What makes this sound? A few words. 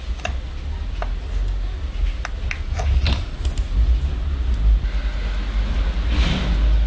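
watch repair tools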